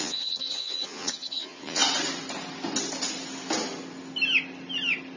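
Automatic mask ear loop machine running with a steady hum and repeated mechanical clicks and clacks as its head cycles. A high steady whine sounds for about a second and a half near the start, and short falling chirps come in pairs in the second half.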